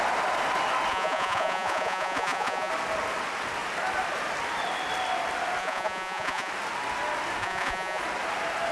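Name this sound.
audience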